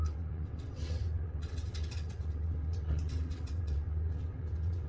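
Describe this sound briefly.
Steady low hum, with light clicks and rustles as the buffer tubes and fibers in an open fiber-optic splice closure are handled.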